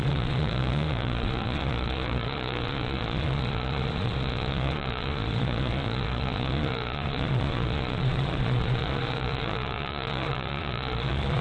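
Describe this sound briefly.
X183 quadcopter's electric motors and propellers buzzing steadily in flight, heard close up from its on-board camera, the pitch wavering up and down as the throttle changes.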